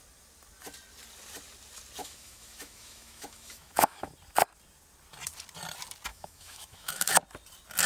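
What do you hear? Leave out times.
Knife chopping on a wooden board.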